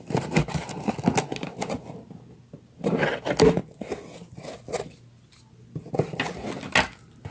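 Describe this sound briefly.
A knife blade cutting and scraping along packing tape on a cardboard shipping box, with tape tearing and cardboard rubbing and crinkling as the box is opened. It comes in stops and starts, with a few sharp knocks from handling the box.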